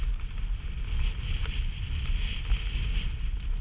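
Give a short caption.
Wind buffeting a helmet-mounted camera's microphone over a mountain bike's tyres rumbling on a dirt trail at speed, with scattered clicks and rattles from the bike.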